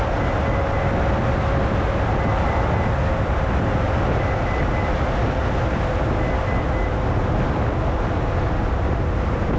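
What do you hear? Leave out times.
Ferrari California's 4.3-litre V8 cruising steadily at highway speed: a constant low drone with an even hum, mixed with tyre and wind noise.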